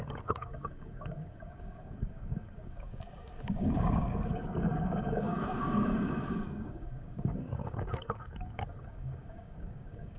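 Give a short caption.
Scuba diver breathing through a regulator underwater.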